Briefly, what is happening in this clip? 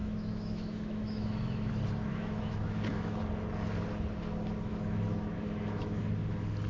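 An engine idling steadily, a low even hum that holds its pitch.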